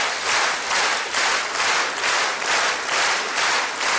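Large audience applauding, clapping in unison in a steady rhythm of about two to three claps a second.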